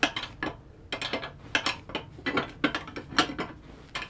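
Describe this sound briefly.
Metal clinks and knocks of a wrench working the tailstock clamp nut on a metal wood lathe, about a dozen irregular strikes.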